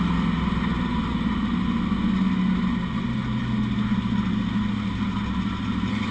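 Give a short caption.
A factory stock dirt-track race car's engine, heard from inside the cockpit.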